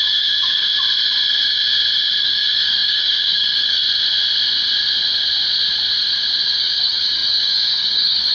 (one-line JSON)
{"title": "華龍巷, 五城村Nantou County - Cicadas and Bird sounds", "date": "2016-06-08 06:24:00", "description": "Cicadas cry, Bird sounds\nZoom H2n MS+XY", "latitude": "23.92", "longitude": "120.88", "altitude": "726", "timezone": "Asia/Taipei"}